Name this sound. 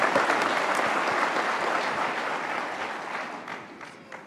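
applause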